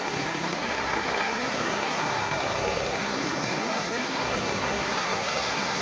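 Helicopter lifting off and climbing, its turbine engines and rotor running loud and steady, with a thin high turbine whine over the rotor noise.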